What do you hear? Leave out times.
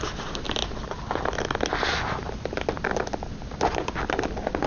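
Fabric rustling and crinkling as the collapsed Arovia SPUD pop-up display's screen fabric is folded and tucked into its black fabric cover, with scattered small handling clicks.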